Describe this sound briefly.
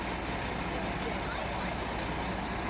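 Large diesel charter coach engine running steadily with a low rumble, as the bus sets off.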